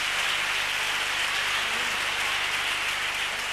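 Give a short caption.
Theatre audience applauding.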